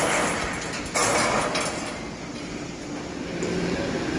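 Two loud bangs of sheet metal about a second apart, each fading out quickly, over a steady low hum.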